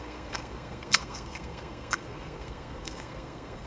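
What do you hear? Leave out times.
Chewing a mouthful of blended ice, with about seven sharp crunches at irregular intervals.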